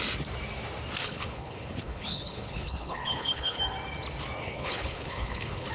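A shot jake turkey flopping on the ground in its death throes, its wings beating the grass in sharp knocks and rustles, strongest in the first second or so. Through the middle a songbird sings a run of short, clear whistled notes.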